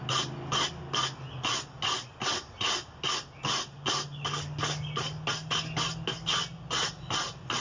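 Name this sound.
hammer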